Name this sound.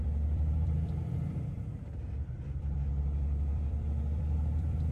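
truck engine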